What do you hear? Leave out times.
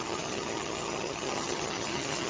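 MTAB CNC vertical milling machine running: a steady machine hum with a high hiss over it that dips briefly a few times.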